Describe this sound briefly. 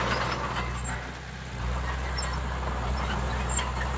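Heavy construction machine's diesel engine running steadily.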